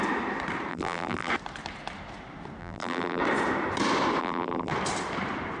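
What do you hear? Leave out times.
Tennis rallies on an indoor court.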